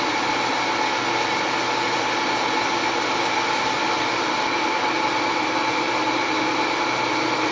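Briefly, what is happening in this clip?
Metal lathe running, its four-jaw chuck spinning, with a steady hum and gear whine.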